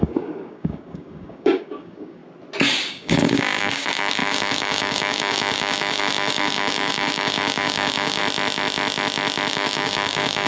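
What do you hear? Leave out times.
AC pulse TIG welding arc on aluminium from a YesWelder TIG-250P ACDC inverter welder: a loud, even buzz with a fast regular pulsing.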